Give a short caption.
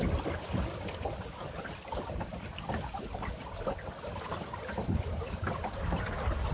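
Water washing along the hull of a Drascombe Lugger sailing boat running downwind through a light chop, with gusty wind buffeting the microphone.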